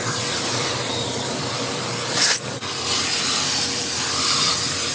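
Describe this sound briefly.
Self-serve car wash vacuum hose sucking air as its nozzle is worked over the car's carpet and seats: a loud, steady rushing noise.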